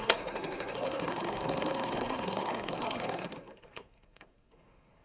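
A three-thread serger (overlocker) stitching a seam at a steady speed, then stopping about three and a half seconds in. A sharp click sounds just after it starts, and a few light ticks of handling follow the stop.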